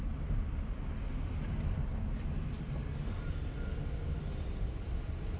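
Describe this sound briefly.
Steady low engine and road rumble inside a car driving slowly along a town street.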